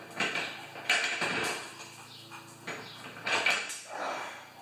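Chain hoist and its hanging steel chain clinking and rattling as they are handled, in several short bursts of metal clatter: about half a second in, again around one to two seconds, and once more near the end.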